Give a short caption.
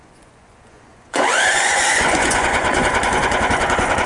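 The small engine of a Snowdog Sport B13 MER motorized track dog being restarted.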